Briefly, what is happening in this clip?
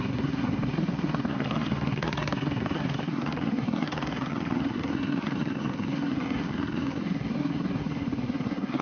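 Engine-like running of a miniature iron-wheeled power tiller.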